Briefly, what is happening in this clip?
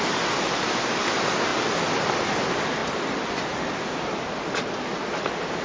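Sea surf breaking on a rocky shore.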